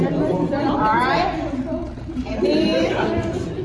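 Indistinct talking and chatter from several people in a large hall, no words clear.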